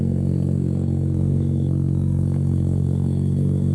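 Big-turbo Mazda RX-7's built 13B two-rotor rotary engine idling steadily.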